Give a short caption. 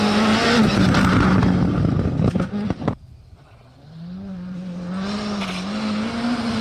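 Skoda Fabia R5 rally car's turbocharged four-cylinder engine at full throttle on a gravel stage, its pitch rising and falling with throttle and gear changes.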